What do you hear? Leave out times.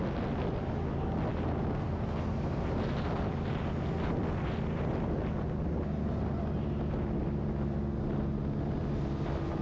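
Tractor-trailer's diesel engine running steadily at cruising speed, with wind rushing over a microphone mounted outside the cab.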